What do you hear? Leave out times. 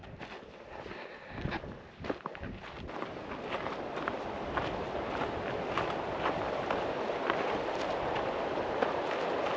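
Footsteps on a dirt and gravel trail, uneven and irregular.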